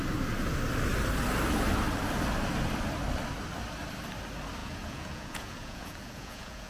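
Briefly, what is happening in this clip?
Outdoor street ambience.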